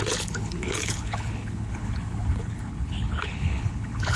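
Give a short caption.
Shallow water splashing and trickling as a hooked rohu carp thrashes at the surface and is grabbed by hand.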